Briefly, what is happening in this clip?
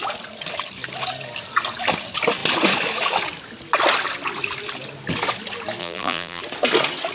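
Shallow water in a seine net churned by hands and a crowded mass of small live fish: irregular short splashes over trickling water.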